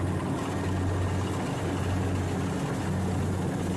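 Kubota DC70 combine harvester running steadily as it cuts and threshes rice: a constant low diesel-engine drone under a broad even rush of machinery noise.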